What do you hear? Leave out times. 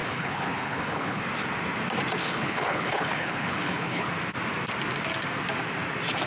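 Plastic leaf-blower tubes being handled and fitted together: scattered sharp clicks and knocks at irregular moments over a faint steady outdoor hiss.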